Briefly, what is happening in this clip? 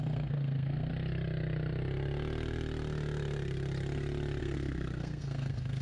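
Off-road vehicle engine (ATV or side-by-side) running steadily at a low, even pace as the machine drives along a trail.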